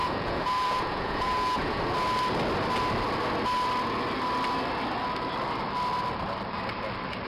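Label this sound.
wheel loader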